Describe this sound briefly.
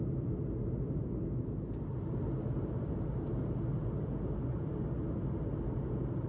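Steady cabin noise inside an Airbus A220-300 in flight: the Pratt & Whitney PW1500G geared turbofans and the rush of air, heard from a window seat over the wing as a low, even rumble with a faint hum.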